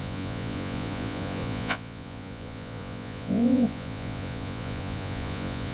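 Steady high-pitched drone of insects, with one sharp click about one and a half seconds in as the boiled crawdad's shell is cracked and peeled by hand. About three and a half seconds in comes a brief low sound that rises and falls in pitch.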